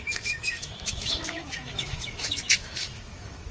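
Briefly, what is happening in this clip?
Scattered short bird chirps over a low background rumble.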